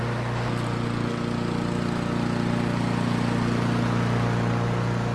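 Honda walk-behind lawn mower's single-cylinder gasoline engine running steadily as the mower is pushed, its note getting a little fuller about a second in.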